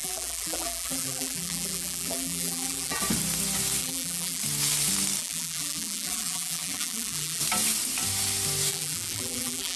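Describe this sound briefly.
Julienned burdock root sizzling as it is stir-fried in a hot pan.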